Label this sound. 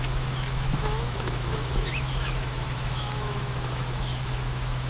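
bird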